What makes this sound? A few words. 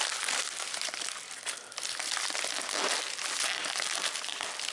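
plastic packaging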